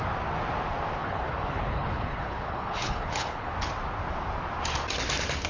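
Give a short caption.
Scattered sharp snaps of airsoft gunfire over a steady background hiss.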